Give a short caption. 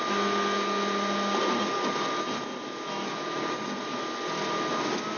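A ShopBot Desktop CNC router starting a carving run.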